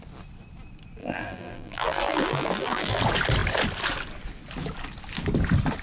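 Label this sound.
water splashing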